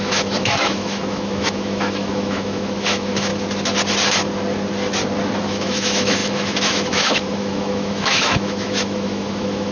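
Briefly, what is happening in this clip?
Scattered short scratches and light taps of a fine brush and fineliner working on watercolour paper, a few at a time with gaps between, over a steady low hum.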